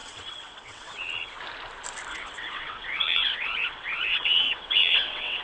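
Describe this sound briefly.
Birds calling.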